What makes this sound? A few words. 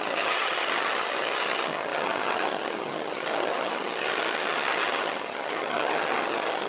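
freight train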